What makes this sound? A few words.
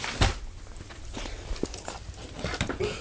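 handling noise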